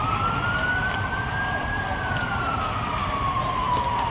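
Police siren wailing: one slow cycle that rises in pitch for about two seconds, then falls slowly until near the end, over steady low background noise.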